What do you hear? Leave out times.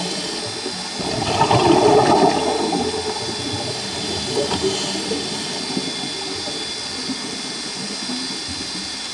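A scuba diver's exhaled breath bubbling out of the regulator underwater.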